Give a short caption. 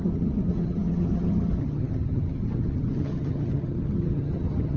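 Motorcycle engine running at road speed on a country lane.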